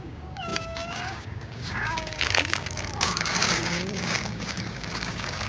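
Domestic cats meowing: a few short meows one after another, with brief rustling noises between them.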